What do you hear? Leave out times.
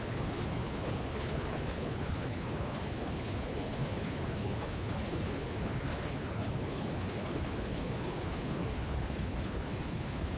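Glacier meltwater of Trümmelbach Falls rushing and falling through a narrow rock gorge: a steady, deep rush of water with no let-up.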